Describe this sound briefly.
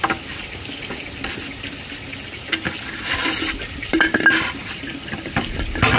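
Machete chopping a green bamboo pole on a wooden block.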